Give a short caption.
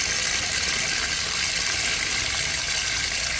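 Dirty waste water from a cleaning machine's drain hose pouring into a ground-level cleanout pipe.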